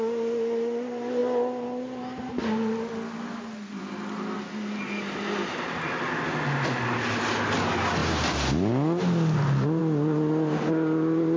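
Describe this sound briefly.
Rally cars driven flat out on a stage, one after another: engines revving high and dropping through gear changes and lifts, with some tyre squeal.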